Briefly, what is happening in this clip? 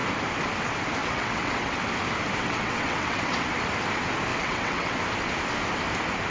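Heavy rain falling steadily, an even hiss that holds at the same level throughout.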